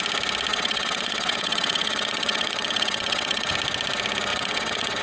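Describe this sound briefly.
1929 Meccano engine running steadily, driving a Mamod WS1 workshop's line shaft and pulleys through spring belts.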